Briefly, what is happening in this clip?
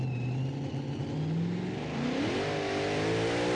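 Competition pulling-tractor engine at full throttle.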